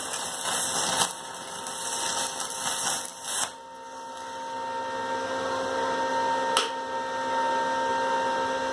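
Stick-welding arc crackling and sizzling as an electrode is run on a steel bar, stopping abruptly about three and a half seconds in. After it, the 200 A single-phase MOSFET inverter welder gives off a steady electrical hum, with a single click about six and a half seconds in.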